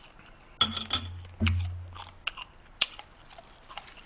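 Close-miked chewing of spicy blue crab, with sharp crunches and clicks of the shell breaking between the teeth, and a couple of short low hummed sounds about a second in.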